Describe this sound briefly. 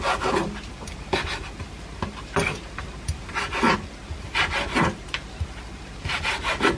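A chef's knife chopping garlic chives on a wooden cutting board.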